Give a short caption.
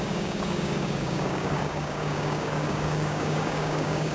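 DJI F450 quadcopter's electric motors and propellers whirring in flight.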